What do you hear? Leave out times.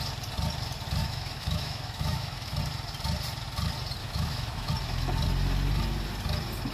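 Diesel dump truck engine running while its hydraulic hoist raises the loaded tipper bed to dump soil.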